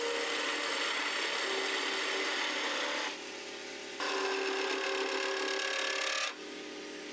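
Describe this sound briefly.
Wood lathe spinning a slender plum-wood blank while a hand-held turning chisel cuts it: a steady hissing, scraping shaving noise.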